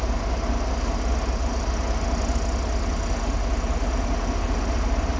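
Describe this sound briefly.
Asphalt distributor truck's engine running steadily with its PTO engaged to drive the hydraulic pump: a deep, even drone with a constant mid-pitched whine over it.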